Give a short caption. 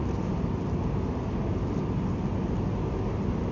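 Steady low rumble and hiss of ambience in a large railway station hall, with no distinct event.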